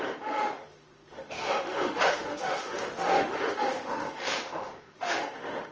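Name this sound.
dog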